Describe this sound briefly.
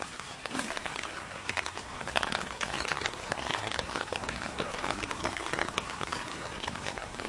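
Rain pattering on an umbrella, with many individual drops ticking.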